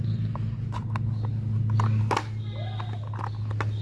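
Small plastic clicks and taps as orange plastic toy wheels are handled and fitted onto a plastic toy bus body, with one sharper click a little past halfway.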